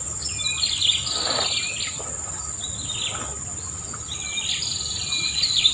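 Songbirds singing in short chirping phrases, repeated several times, over a steady high-pitched insect drone.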